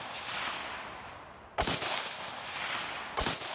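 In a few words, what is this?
rifle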